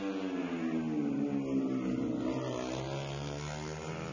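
Yamaha Jupiter MX motorcycle, a four-stroke single, running hard at high revs while passing. Its pitch falls steadily over the first two seconds or so, the engine loudest about two seconds in, then holds steadier.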